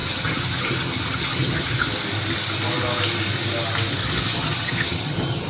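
Mutton and potatoes cooking in a pot on a gas stove: a steady sizzling hiss.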